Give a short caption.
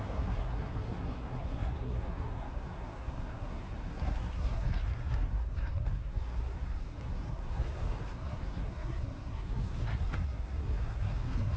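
Wind rumbling on a camera microphone while cycling.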